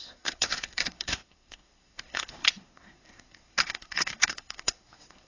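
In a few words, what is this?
snap circuits parts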